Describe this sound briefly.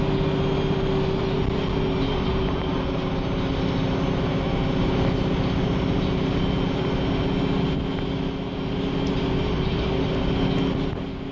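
Wright StreetLite DF single-deck bus heard from inside the rear saloon, its diesel engine running steadily under load at speed with a constant low drone and road noise.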